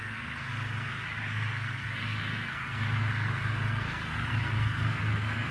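N-scale model freight cars rolling along the layout track: a steady rolling hiss with a pulsing low hum underneath, growing louder about halfway through.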